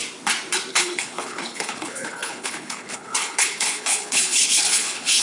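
A whisk scraping and tapping against a mixing bowl as a thin Alfredo sauce is whisked. Quick, irregular clicks that come thicker and faster in the second half.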